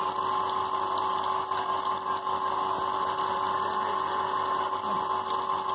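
Motor-driven water pump running with a steady, even hum and whine, pumping water out of a pond through a hose.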